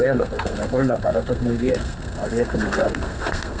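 Pigeons cooing: a string of low, repeated coos that bend up and down in pitch, with a single sharp click about three seconds in.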